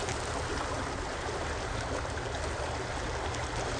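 Steady rush of a flowing stream, an even wash of water noise with a low rumble underneath.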